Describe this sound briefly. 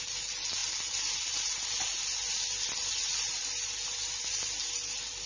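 Sliced onions sizzling in hot oil in a kadhai, stirred with a steel spatula, just after a little more oil has been added to fry them.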